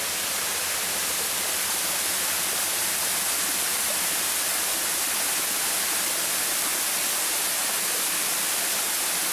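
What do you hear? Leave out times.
Small waterfall pouring over rock ledges and splashing into a pond.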